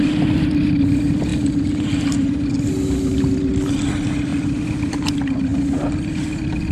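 Small outboard motor on an inflatable skiff running with a steady hum over a low rumble, with a few light clicks of fishing tackle being handled.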